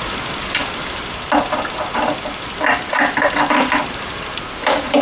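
Light metal clicks and clinks of shaper gear parts (lead screw, lead nut and bevel gear) being handled and fitted into the gear housing of the main casting. They come in a few short groups.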